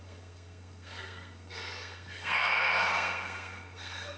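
A person breathing audibly in several short breaths, the loudest a sudden gasping rush about two and a half seconds in that fades away over about a second.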